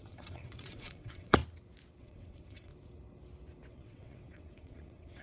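A sharp click about one and a half seconds in, with a smaller one just before it, over faint clinking and rustling.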